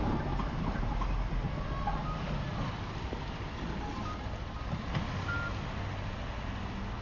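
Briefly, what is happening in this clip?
Steady rush of riding noise and passing city road traffic heard from a moving bicycle.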